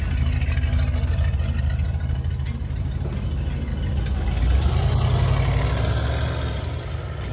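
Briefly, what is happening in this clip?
A 1952 Lincoln Capri's 317 cubic-inch V8 running as the car drives past and away.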